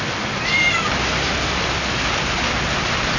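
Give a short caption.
Heavy monsoon rain pouring steadily.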